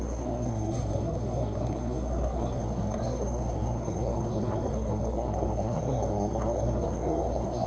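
Steady background noise from an outdoor nest-camera microphone: a constant low rumble with an electrical hum and a thin high whine, with a few faint brief ticks or rustles.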